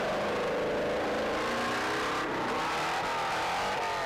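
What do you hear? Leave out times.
Off-road trials vehicle's engine revving loudly in mud, its pitch rising and falling repeatedly.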